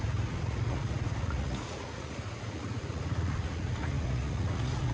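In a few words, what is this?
motorcycle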